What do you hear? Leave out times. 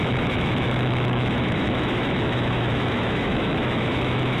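Electric motor and propeller of a HobbyZone Super Cub RC plane picked up by a camera on the plane itself: a loud, steady rushing of prop and wind over the mic with a thin high motor whine.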